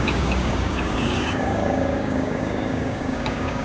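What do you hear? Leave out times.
Street ambience dominated by the steady rumble of passing road traffic.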